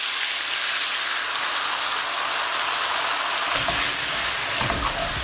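Leftover stock poured into a hot frying pan of melted butter, sizzling hard with a loud, even hiss as it hits the pan and boils up. About three and a half seconds in, a low rumble joins the hiss.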